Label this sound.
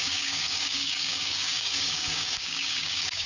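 frying vegetables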